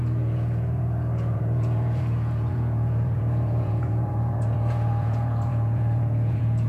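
A motor's steady low hum with evenly spaced overtones, unchanging throughout, with a few faint high ticks over it.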